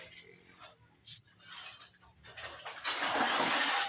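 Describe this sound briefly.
Scrap metal being loaded into a truck's cargo box: a string of separate clanks and crashes.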